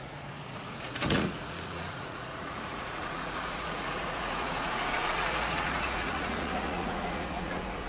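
RV bathroom door opening, with a sharp knock of its latch about a second in. It is followed by a rushing noise that builds and fades over several seconds, over a steady low hum.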